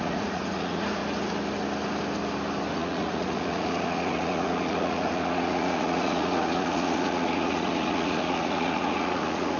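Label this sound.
engine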